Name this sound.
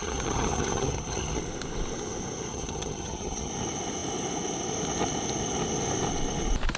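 gas torch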